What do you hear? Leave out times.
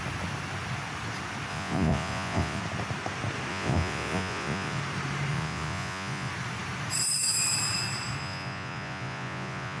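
Room noise of a large church during communion.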